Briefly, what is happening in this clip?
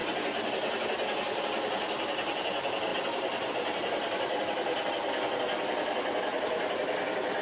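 Large-scale model freight train rolling past on the track: a steady clatter of many wheels on the rails.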